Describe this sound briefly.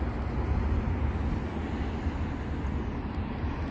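Road traffic noise.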